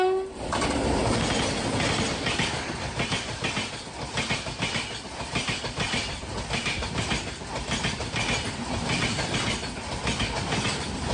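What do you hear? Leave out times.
Passenger train running at speed, its wheels clattering steadily over the rail joints with a continuous rumble.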